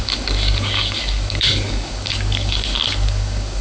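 Small hard plastic toy pieces being handled and clicked together as a blanket-shaped shell is hooked shut around a small articulated figurine: light handling noise with a few sharp clicks, the loudest about one and a half seconds in.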